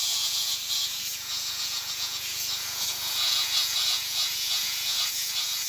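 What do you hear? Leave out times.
Compressed-air siphon spray gun hissing steadily as it blasts cleaning solvent over an engine cylinder head.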